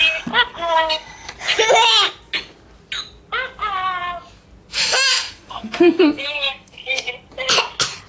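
A toddler girl's high voice babbling in short bursts and giggling, with a broad laugh about midway.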